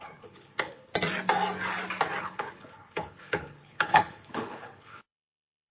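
Steel ladle stirring and scraping sliced onions in hot oil in a metal pot, in irregular strokes with knocks against the pot, over a light sizzle as the onions begin to fry. The sound drops out for about half a second near the end.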